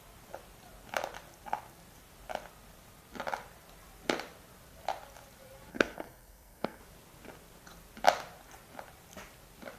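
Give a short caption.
Close-up chewing of dry white slate pencils.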